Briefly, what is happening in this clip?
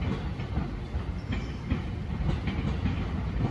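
An E257-series limited express electric train pulls into the station with a steady low rumble of running gear and wheels clicking over rail joints and points.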